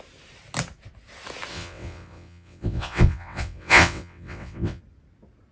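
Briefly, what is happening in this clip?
Plastic packing tape being pulled off its roll and pressed onto a cardboard mailer box.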